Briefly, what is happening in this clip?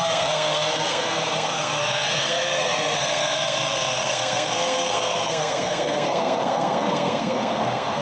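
Petrol chainsaw cutting into a dead palm trunk, its engine pitch wavering up and down as the chain bites the wood.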